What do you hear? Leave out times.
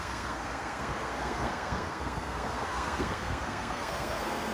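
Heavy rain falling steadily.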